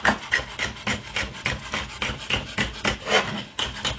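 Kitchen knife slicing a green bell pepper into strips on a wooden cutting board: quick, even chopping strokes, about five a second.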